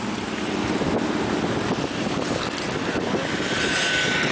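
Road and wind noise of a moving car heard from inside the cabin, a steady rushing with irregular buffeting.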